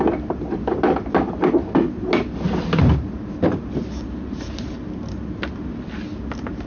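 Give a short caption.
A leather welt strip and hand tools being handled on a wooden cutting board. Faint rubbing and scraping comes first.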